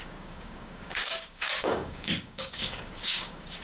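Handling of an airsoft rifle with an underbarrel grenade launcher and its gear: about five sharp clicks and knocks of plastic and metal, starting about a second in, the loudest about two seconds in.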